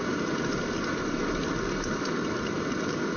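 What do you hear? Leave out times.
Portable gas canister stove burner running steadily under a cooking pot.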